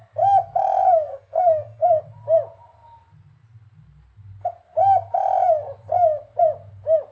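Spotted dove cooing twice. Each phrase is a short note, a longer drawn-out coo, then three short clipped 'kuk' notes: the three-note 'kuk 3' ending that dove keepers prize. A steady low hum runs underneath.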